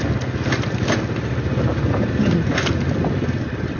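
Small motorcycle engine running steadily under way over a rough unpaved lane, with a few sharp clicks and rattles scattered through it.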